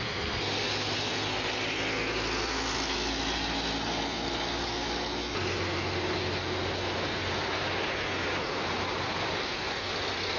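Street traffic: motor vehicle engines running and passing, a steady noise with a low engine hum, changing abruptly a few times.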